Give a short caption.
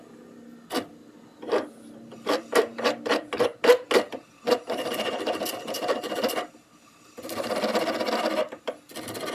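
Round wood rasp worked by hand in the bored top of a piece of weathered wood, widening and smoothing the candle hole.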